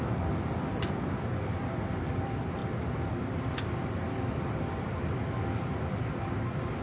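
Automatic car wash heard from inside the car: a steady rushing of water and air over the car, with a faint machine hum and a couple of light ticks.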